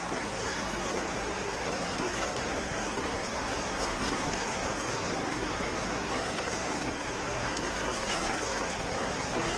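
Steady rush of flowing river water from the Neversink River's current.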